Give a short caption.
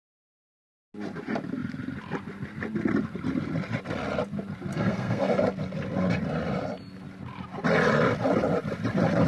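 Brown bear cubs suckling from their mother, making the rapid, buzzing nursing hum bears give while feeding.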